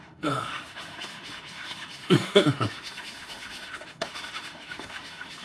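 Glaze sauce being stirred in a bowl: a steady scraping of the utensil with light clicks against the bowl's side. A man's voice breaks in briefly twice.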